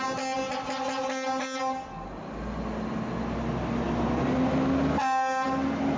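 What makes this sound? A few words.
fire truck siren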